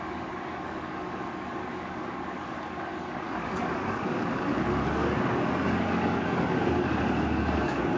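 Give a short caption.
Interior sound of a Mitsubishi Fuso 2PG-MP38FK city bus: the diesel engine runs steadily.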